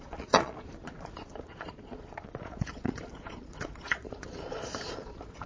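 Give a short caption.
Close-miked eating of instant ramen.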